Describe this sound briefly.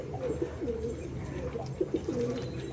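Domestic pigeons cooing, low warbling calls following one another.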